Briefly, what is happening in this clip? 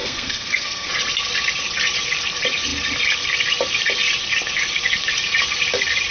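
Chunks of beef sizzling in hot oil in a stainless steel stockpot as they are seared to seal them, with scattered knocks and scrapes of a wooden spoon against the pot as the meat is turned.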